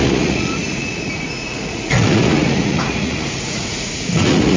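Factory machinery noise: a rumbling din that surges suddenly about every two seconds and fades between surges.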